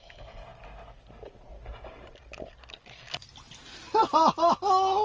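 Low handling and reel noise as a small yellow perch is reeled up to the ice hole on a spinning rod. About three and a half seconds in, a man gives four short excited wordless calls and then one longer call.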